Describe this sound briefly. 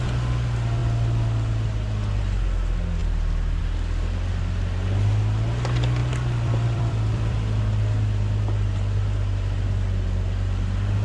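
Truck engine running at low speed as the vehicle crawls along a rough dirt trail, its pitch rising and falling several times with the throttle.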